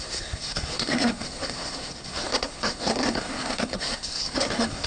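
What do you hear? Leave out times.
Scattered light knocks, taps and rustling at irregular moments, the sound of someone moving around and handling things while working on the back of a refrigerator.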